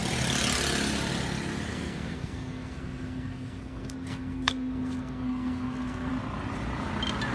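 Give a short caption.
A motor vehicle engine running steadily.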